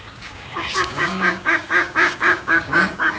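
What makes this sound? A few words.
duck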